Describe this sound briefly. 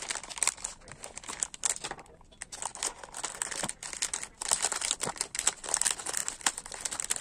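Clear plastic wrappers of bubble-tape gum packets crinkling and tearing as they are handled and ripped open. It comes in bursts.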